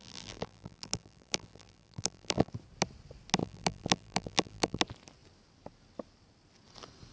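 Large raindrops at the start of a thunderstorm striking a hard surface close to the microphone: a run of sharp, irregular ticks, about three a second through the middle, then a few scattered ones.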